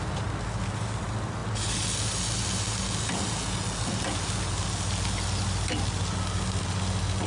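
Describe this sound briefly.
Sauce-glazed chicken drumsticks sizzling over the coals of a Weber charcoal kettle grill. Metal tongs click and clack against the grate as the pieces are turned.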